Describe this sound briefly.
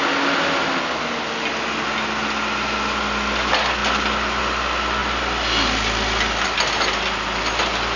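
Diesel engine of a John Deere 310-series backhoe loader running as it clears snow, its engine speed stepping up and down several times, with a few sharp knocks.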